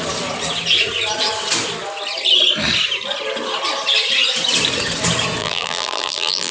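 Many caged aviary birds, budgerigars among them, chirping and squawking in a dense, continuous chatter.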